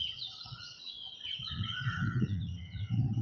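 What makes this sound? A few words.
birds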